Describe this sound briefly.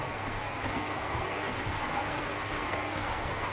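Gauge 0 model train running on the layout's track, a steady rolling rumble.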